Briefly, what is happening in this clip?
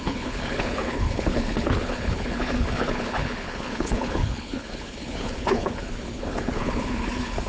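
Mountain bike ridden over a rough dirt trail: continuous rattling and knocking of the bike over bumps with tyre noise on the ground, and a faint whine that comes and goes.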